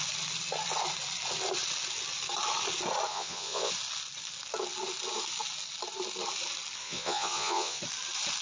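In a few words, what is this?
frying pan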